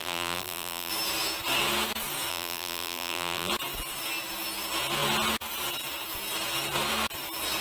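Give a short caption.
DeWalt DWE7492 10-inch table saw running and cutting pallet-wood boards on a crosscut sled, one short cut after another. The motor pitch dips and recovers with each pass as the blade takes load.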